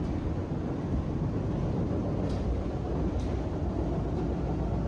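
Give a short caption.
Running noise inside a new CRRC-built MBTA Orange Line subway car at speed: a steady low rumble of wheels on rail.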